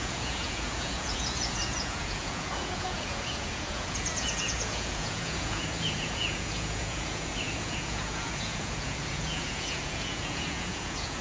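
Outdoor park ambience: small birds chirping and giving short high trills over a steady low background rumble.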